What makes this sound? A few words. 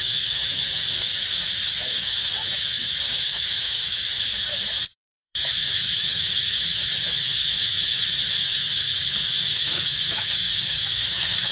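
insects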